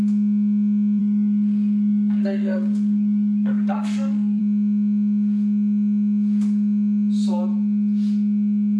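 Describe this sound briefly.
Steady sine test tone at about 207 Hz (G#3) from a tone generator, held at one pitch and level, exciting a room resonance for an acoustic absorber test.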